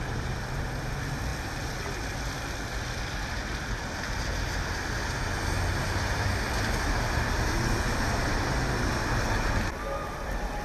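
Cars driving past on a rain-wet city street, with tyres hissing on wet pavement over a low engine rumble. The sound drops off abruptly near the end.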